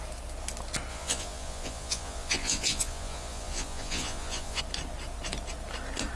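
Light scattered clicks and taps of a stainless steel watch bracelet and case being handled and set into a metal watch-holding press with plastic posts, the two loudest clicks close together near the middle.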